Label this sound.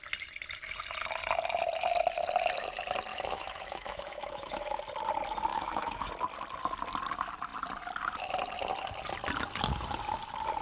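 shower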